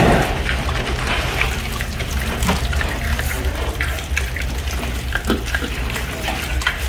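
Rottweiler puppies chewing and gnawing on raw chicken legs and thighs: scattered small wet smacks and clicks, over a steady low hum.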